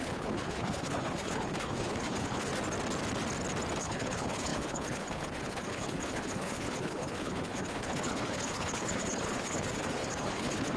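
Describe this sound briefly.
1986 Advantage 18' Classic speedboat running at speed: a loud, steady rush of wind and water spray from the hull, with the engine's drone underneath.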